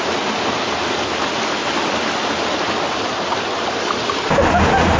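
Steady rush of a river tumbling over rocks into a pool. About four and a half seconds in it turns suddenly louder and closer.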